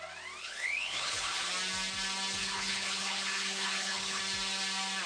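Large 3D-printed brushless motor on a thrust stand, stepped from low to full throttle. Its whine climbs in pitch over about a second and a half, holds steady at full speed, then falls as the motor winds down near the end. The slow climb is the motor's laggy throttle response.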